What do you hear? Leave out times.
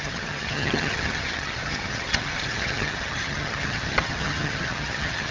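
River water rushing and splashing around a canoe running riffles, a steady hiss with occasional low thumps.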